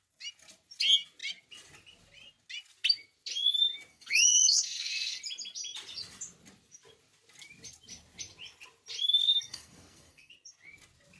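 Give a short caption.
Young European goldfinch (Carduelis carduelis major) twittering.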